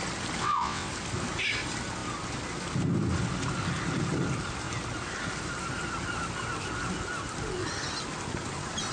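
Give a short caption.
Outdoor harbour ambience.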